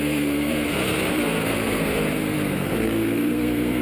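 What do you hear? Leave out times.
Kawasaki KX450F's single-cylinder four-stroke engine revving up and falling off again and again as the rider works the throttle and gears along a dirt track, heard from a helmet-mounted camera.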